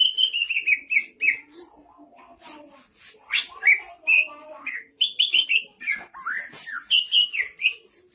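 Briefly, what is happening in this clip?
A caged cucak ijo (green leafbird) singing in loud bursts of rapid chirping, whistled notes, most sliding downward, broken by short pauses.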